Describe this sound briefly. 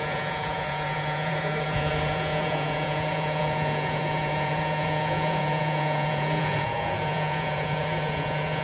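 AMMA Q10 CNC router's spindle running as a pointed engraving bit cuts into a plexiglass sheet.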